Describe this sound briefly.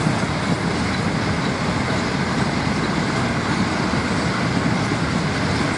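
Freight train hauled by diesel locomotives passing.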